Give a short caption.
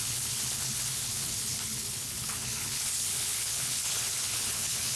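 A few sharp metal clanks of spatulas on a teppanyaki steel griddle, one ringing briefly.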